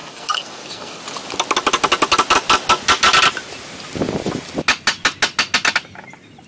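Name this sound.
wooden sticks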